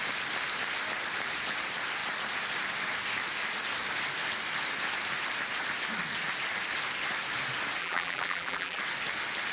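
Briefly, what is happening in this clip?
Audience applauding.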